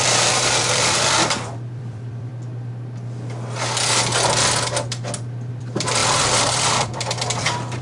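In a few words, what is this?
knitting machine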